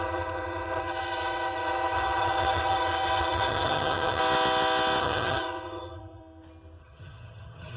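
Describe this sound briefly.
Diesel locomotive air horn sounding a chord in two long blasts, one short and one more long, the long-long-short-long pattern blown for a grade crossing. Between the first two blasts the lead locomotives' diesel engines rumble as they pass.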